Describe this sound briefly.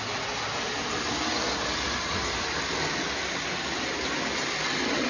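Marx tinplate passenger train running on three-rail track: the locomotive's motor whirring and the steel wheels rumbling along the rails, swelling louder and fading several times as it passes close and moves away.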